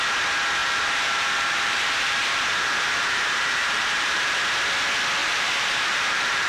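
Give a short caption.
Electric motor and pusher propeller of a Caipirinha 2 flying-wing FPV plane running in flight, a steady whine of held tones over a loud rush of air, heard from the camera on board.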